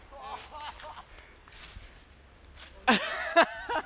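Hurried footsteps through fallen leaves as people run on foot through woodland, with voices and a loud shout about three seconds in, followed by a sharp click.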